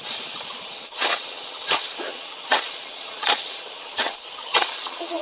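Metal hoe blade striking and chopping into grassy soil, about seven dull strikes in a steady working rhythm, the loudest about halfway through.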